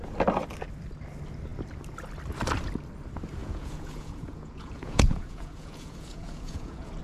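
Kenai River water running steadily, with a few splashes and one sharp knock about four and a half seconds in, the loudest sound.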